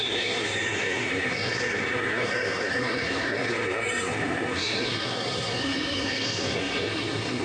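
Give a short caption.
Train wheels squealing on rails over a steady rumble, with several high squeals gliding in and out.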